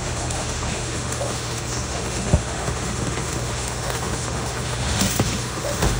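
Soft, steady sizzling and bubbling of egg omelette batter cooking in a non-stick frying pan, with scattered faint crackles over a low steady hum.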